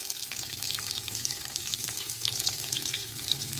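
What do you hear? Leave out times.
Chicken koftas and fried onions sizzling and crackling in hot oil, stirred with a slotted steel spoon in a steel pot.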